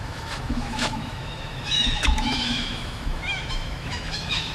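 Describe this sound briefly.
Outdoor ambience of birds chirping and twittering, many short high calls one after another.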